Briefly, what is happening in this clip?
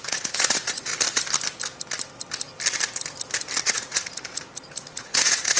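3x3 speed cube turned rapidly from memory in a blindfolded solve: a dense stream of quick plastic clicks and clacks as the layers snap round, in louder and quieter spurts.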